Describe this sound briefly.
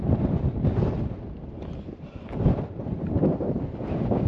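Gusty mountain wind buffeting the camera microphone, a low rumbling rush that surges and eases several times.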